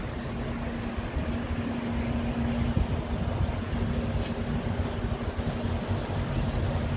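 Scania truck's diesel engine idling steadily, a low rumble with a steady hum over it that fades out near the end, mixed with wind buffeting the microphone.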